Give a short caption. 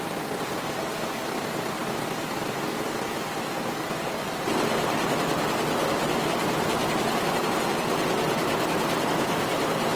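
Multi-head computerised embroidery machine running, its many needle heads clattering rapidly and steadily as they stitch.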